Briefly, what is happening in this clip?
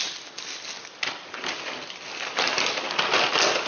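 Plastic baggies crinkling and granola rustling as it is portioned into a bag, in uneven bursts.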